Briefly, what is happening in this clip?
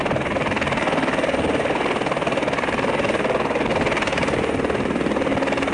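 Airbus AS350 helicopter hovering low and close: steady, loud rotor and turbine noise, with a thin high whine over it.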